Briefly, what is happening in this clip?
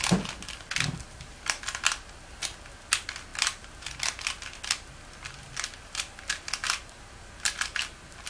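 A plastic 3x3x3 Rubik's cube being turned by hand, its layers clicking and clacking in quick, irregular turns.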